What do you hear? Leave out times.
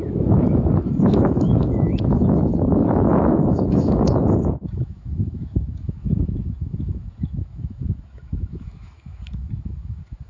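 Wind buffeting the microphone in gusts: a rumbling rush that swells and drops.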